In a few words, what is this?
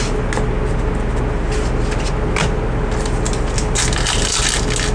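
card pack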